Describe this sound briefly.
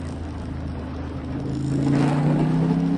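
Ducati XDiavel S's 1262 cc V-twin running.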